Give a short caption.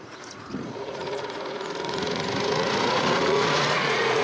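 Mercedes-Benz W124 saloon reversing hard across loose gravel.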